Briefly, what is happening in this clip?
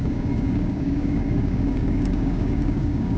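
Boeing 767-300ER's twin turbofan engines at takeoff thrust, heard inside the cabin over the wing: a loud steady drone with a high fan tone, over the rumble and light knocks of the takeoff roll.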